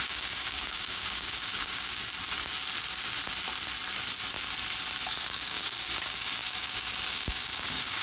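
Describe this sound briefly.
Filet mignon steaks and serrano chilies searing in hot oil in a nonstick frying pan: a steady sizzle with many small pops and crackles.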